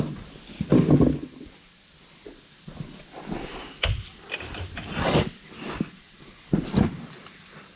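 A few scattered knocks and a short metal scrape from parts being handled at an Eaton RTLO16913A transmission, as the input bearing is slid onto the input shaft. The sharpest knock comes about a second in.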